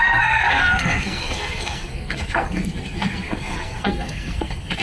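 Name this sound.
rooster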